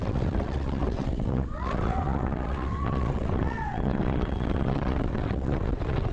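Wind buffeting the microphone of a mountain bike speeding downhill, a steady loud rush. A few short high-pitched curved tones cut through it about two to four seconds in.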